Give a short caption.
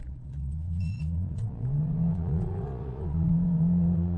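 MINI Cooper S Cabrio's 2.0-litre turbocharged four-cylinder engine accelerating hard from a launch-control start, heard inside the cabin.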